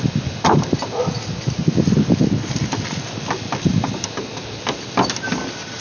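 A toddler's footsteps on the wooden boards of a playset deck: a run of light, irregular knocks and thuds, busiest in the first few seconds.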